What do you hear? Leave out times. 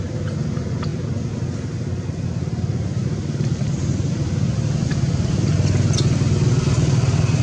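A steady low mechanical rumble like an engine running.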